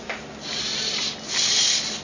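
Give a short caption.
LEGO Mindstorms NXT 2.0 pen plotter drawing letters.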